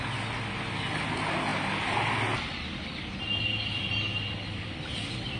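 A small engine running steadily with a low hum, over a hiss of splashing water; the sound shifts about two and a half seconds in.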